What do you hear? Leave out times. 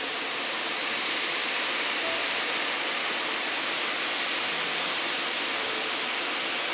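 A steady, even rushing hiss with no beat, no pitch and no sudden sounds.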